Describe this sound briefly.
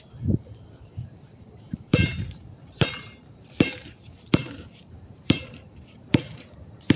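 Basketball dribbled on pavement.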